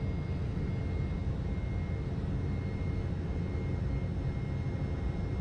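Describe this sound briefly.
Embraer E-190 jetliner in its climb after takeoff: the GE CF34-10E turbofans and the airflow make a steady low drone with faint steady whining tones above it.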